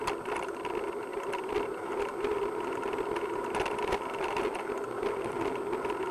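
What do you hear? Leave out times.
A vehicle driving, with steady engine and road noise picked up by a camera mounted low near the road.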